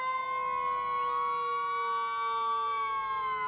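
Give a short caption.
Several fire truck sirens sounding at once as the trucks pass.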